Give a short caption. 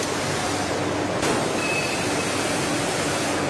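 Veneer splicer machine running.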